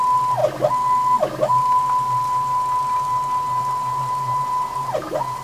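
A stepper motor drives the ball screw of a DIY CNC Z-axis at its maximum speed of 1500 mm per minute, giving a steady whine. Three times the pitch drops sharply and climbs back as the carriage slows, reverses and speeds up again.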